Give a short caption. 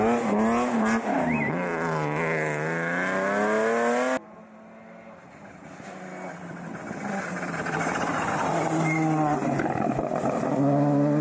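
Rally car engines at full racing revs, the pitch rising and falling sharply through gear changes as a car passes.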